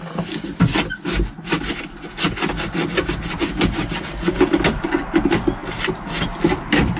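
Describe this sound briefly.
Screwdriver working the screws out of a backhoe pilot control pedestal's cover, a long run of small clicks, scrapes and knocks with a few louder knocks early on. Squeaks from the cab's fittings, where everything squeaks, come in among them.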